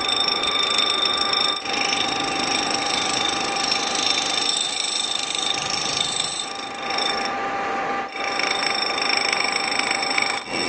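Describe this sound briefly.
Clinks and knocks of metal parts being handled and fitted into the lathe chuck.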